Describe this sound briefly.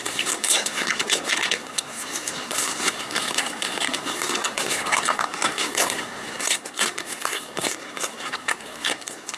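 Paper and cardstock being handled by hand: scattered small crackles, rustles and ticks as the backing liner is peeled off double-sided tape on a card panel.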